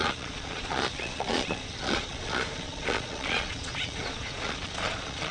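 Close-up chewing of a mouthful of Froot Loops Pops puffed cereal, a run of short crunches about two a second.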